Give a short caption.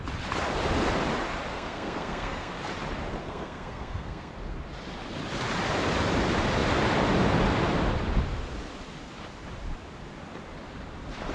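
Small waves breaking and washing up a sandy beach.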